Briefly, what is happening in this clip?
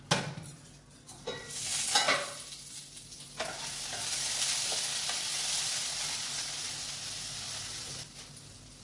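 Potatoes frying in oil in an iron kadai, a steady sizzle, with a spatula stirring and knocking against the pan now and then.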